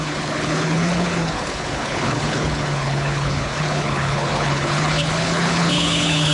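Toyota Land Cruiser 70-series pickup's 4.5-litre engine pulling under load up a muddy slope. Its pitch wavers and dips briefly about a second in, then holds steady.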